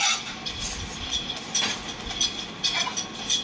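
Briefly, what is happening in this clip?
Fireworks popping and crackling overhead: irregular sharp cracks, a dozen or so, some in quick pairs.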